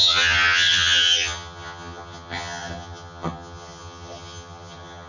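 A person screams loudly for about a second and a half, then quieter licking and lapping as a dog drinks from a plastic cup.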